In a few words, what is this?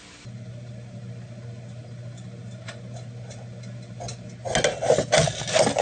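microwave oven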